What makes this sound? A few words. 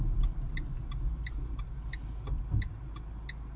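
car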